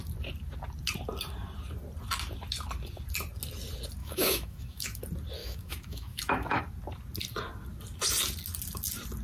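Close-up mouth sounds of someone eating grilled fish: chewing with wet lip smacks, a string of short sharp smacks, the loudest about four, six and eight seconds in.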